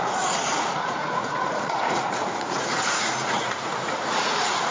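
Ice hockey skates scraping and carving on rink ice in a hiss of arena noise, with a few sharp stick clicks.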